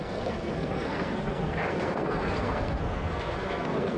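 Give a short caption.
Water splashing and sloshing around a surfboard as a surfer paddles prone with his hands, close to the board, with irregular splashes from the strokes.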